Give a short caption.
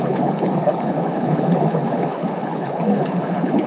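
Underwater ambience picked up by a camera on the seabed: a steady, crackling, fizzing hiss.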